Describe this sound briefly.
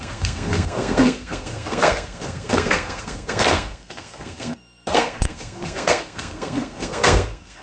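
A karate kata performed barefoot on a wooden floor: sharp snaps of the cotton gi with each block and punch.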